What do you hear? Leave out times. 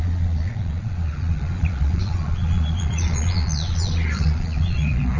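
Small birds chirping outdoors.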